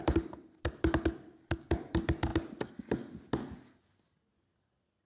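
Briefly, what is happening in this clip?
A baby slapping a wooden tabletop with her palms in quick bursts of several slaps, each slap ringing at the same low pitch.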